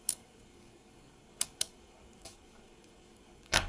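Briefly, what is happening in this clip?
Small magnetic balls clicking against each other as they are pulled apart and pressed into place by hand, a dozen or so separate sharp clicks.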